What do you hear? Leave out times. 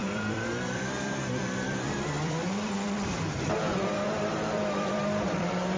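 Ford Fiesta rally car's engine revving hard, its pitch rising and falling again and again, with tyres squealing and skidding.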